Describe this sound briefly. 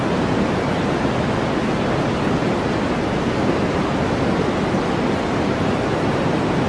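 Steady white noise for sleep: a constant, even hiss that never changes, its weight in the low and middle range rather than the treble, like pink noise.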